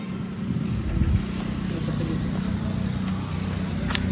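Motor vehicle engine running steadily in road traffic, a low hum that grows louder about half a second in.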